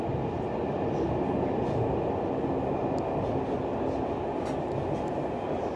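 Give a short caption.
Railway carriage running on the track, heard from inside: a steady rumble of wheels on rails with a few faint light clicks.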